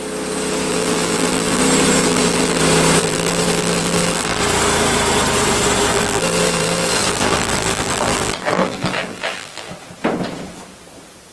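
Norwood portable band sawmill running, its engine droning steadily as the band blade cuts through a white pine log, fading in at the start. The machine sound stops abruptly about eight and a half seconds in, leaving a few light knocks and rustles.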